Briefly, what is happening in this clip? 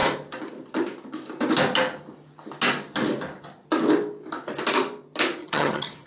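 Hard plastic knocking, clicking and scraping, irregular and uneven, as a washing machine's detergent drawer housing is worked loose from the front panel by hand.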